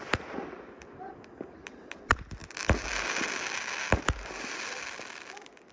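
Fireworks going off: sharp bangs of bursting shells, then a dense crackling hiss from about three seconds in that fades out before the end.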